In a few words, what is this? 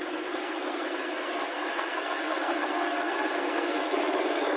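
tractor engine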